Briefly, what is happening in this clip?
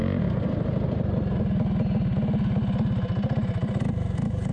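Heavily modified 212 cc clone go-kart engine, a single-cylinder four-stroke that has been bored out, ported and polished, running hard under load. Its pitch drops and climbs back up several times as the kart backs off and accelerates again.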